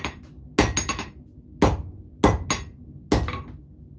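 Hand hammer forging a red-hot 1095 high-carbon steel knife blade on an anvil: about six heavy blows spaced a little under a second apart, each followed by one or two lighter taps.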